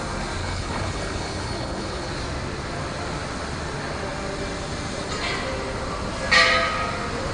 Kniewska TR, Szczecin, Poland
Small factory ambiance.